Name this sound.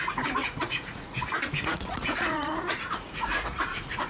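duck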